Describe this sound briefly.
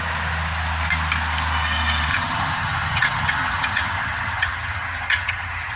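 A metal spoon stirring in a small glass cup, clinking against the glass about a dozen times at irregular intervals.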